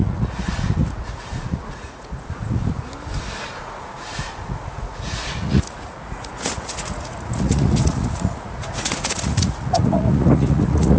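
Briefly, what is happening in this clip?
Domestic hens calling.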